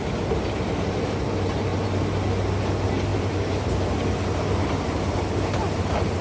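Escalator running with a steady low mechanical hum and rumble. A few light footsteps near the end as the top is stepped off.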